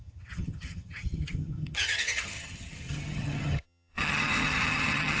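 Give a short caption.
Light clicks and a low rumble.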